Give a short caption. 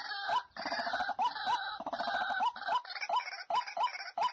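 White-breasted waterhen calling: a fast run of 'ruak ruak' croaking notes.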